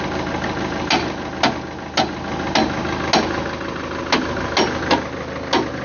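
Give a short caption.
Mitsubishi backhoe loader's diesel engine idling steadily.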